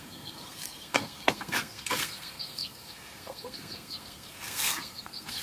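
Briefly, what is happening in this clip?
Chicks peeping in runs of short falling chirps, with a few soft knocks and rustles from hands working over metal bowls.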